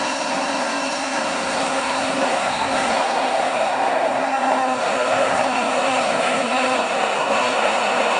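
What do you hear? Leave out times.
Electric saw-head attachment on a radio-controlled Liebherr 956 excavator model, running steadily and cutting into a log, with the model's motors whining underneath.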